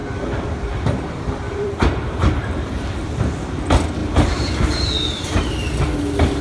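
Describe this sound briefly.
Shizuoka Railway 1000 series electric train rolling slowly past into the station.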